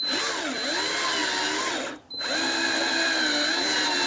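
Cordless drill with a step drill bit boring through hard plastic trim: the motor whine wavers up and down as the bit bites, cuts out briefly about two seconds in, then runs again at a steady pitch.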